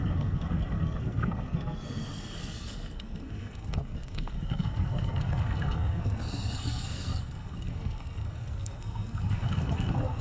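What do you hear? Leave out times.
Scuba diver breathing through a regulator, heard underwater.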